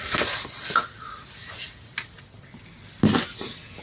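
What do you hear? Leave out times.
A handful of short rustles and scrapes.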